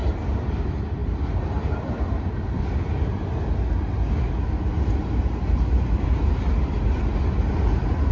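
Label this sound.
freight train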